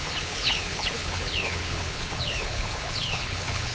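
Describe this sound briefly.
Chickens clucking.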